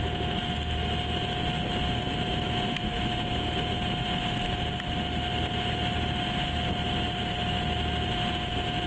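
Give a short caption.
Boat engine running steadily at cruising speed, with one constant whine over an even rush of engine and water noise.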